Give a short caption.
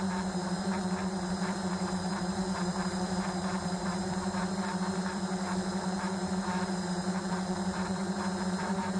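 Quadcopter drone's electric motors and propellers running steadily in flight, picked up by its own camera microphone: a constant hum with a strong low tone and faint high whines above it.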